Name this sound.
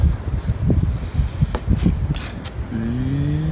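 wind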